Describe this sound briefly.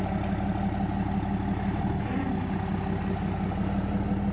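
Pickup truck engine idling steadily while the truck is eased back under a fifth-wheel trailer's pin box for hitching.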